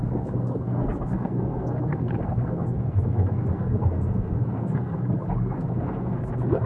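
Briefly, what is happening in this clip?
Subliminal audio track: a steady low hum of two pulsing tones, which the track's maker lists as a delta-wave frequency, under a dense rumbling noise with scattered faint ticks.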